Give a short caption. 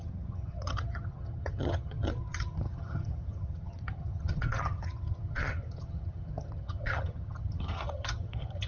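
A person chewing and biting crunchy snack food close to the microphone, with irregular sharp crunches.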